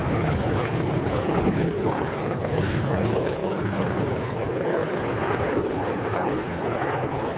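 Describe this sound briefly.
Mitsubishi F-15J Eagle's twin turbofan jet engines, loud and continuous as the fighter maneuvers overhead.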